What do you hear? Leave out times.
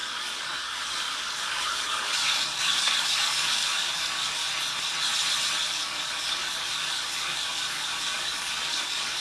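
Cordless drill turning a diamond-coated hole saw, grinding steadily through half-inch aquarium glass, the cut kept wet.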